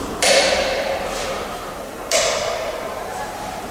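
Two sharp knocks, about two seconds apart, each leaving a ringing echo that dies away in the stone church interior.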